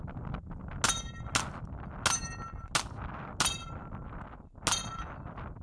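A string of about seven pistol shots at a Texas Star steel target, the hits ringing off the steel plates as clangs that hang on briefly after each shot.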